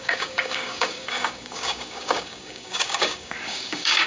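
A screwdriver working the screws of a small wooden radio cabinet's back panel: irregular light clicks and scrapes of the tool on the screw heads and the hardboard back, with one sharper click about three and a half seconds in.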